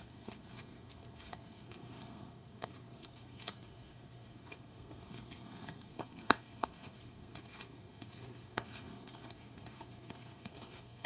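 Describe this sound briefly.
Tarot cards being handled and checked one by one: faint scattered scrapes and light taps of card on card.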